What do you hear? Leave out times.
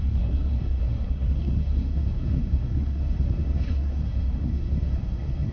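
Helicopter cabin noise in flight: a loud, steady low drone of rotor and engine, with thin steady high whines above it, heard from inside the cabin.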